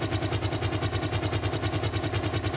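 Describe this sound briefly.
DJI Phantom FC40 quadcopter's motors and propellers running steadily in flight, a dense, fast-pulsing mechanical buzz.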